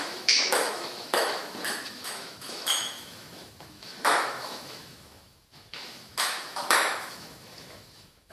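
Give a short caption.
Doubles table tennis rally.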